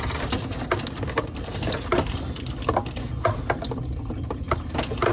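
Scattered small clicks and scrapes of a screwdriver tip working against the plastic release tab of a car's radiator cooling-fan electrical connector, about seven irregular ticks over a few seconds.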